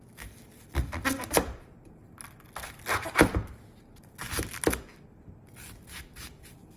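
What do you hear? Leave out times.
Japanese nakiri knife cutting a long green onion (negi) on a cutting board.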